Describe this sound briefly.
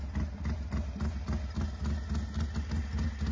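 1974 Laverda 750 SFC's air-cooled parallel-twin engine idling steadily just after being started, with an even, fast exhaust pulse.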